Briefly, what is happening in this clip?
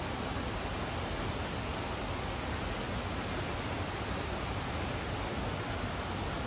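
Steady rushing and splashing of an ornamental fountain's row of water jets falling back into its pool.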